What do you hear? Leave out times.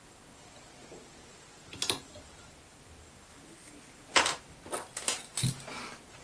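Scattered clicks and taps of tools being handled at a workbench.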